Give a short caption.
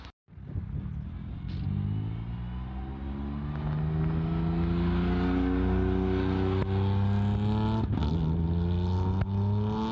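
Road traffic passing close by.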